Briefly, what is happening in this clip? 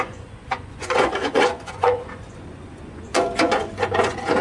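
Thin sheet-metal engine cooling tin on a Volkswagen Type 3 air-cooled engine rattling, scraping and clanking again and again as it is forced against the engine and won't seat.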